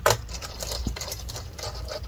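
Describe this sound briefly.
Small screws being driven back into a laptop's plastic bottom case with a small screwdriver: scattered faint clicks and ticks of the screwdriver tip and screws.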